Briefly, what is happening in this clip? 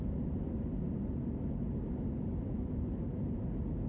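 Jet engines of an Airbus A320-family airliner at takeoff thrust, heard from inside the passenger cabin during the takeoff roll: a steady, loud, low rumble.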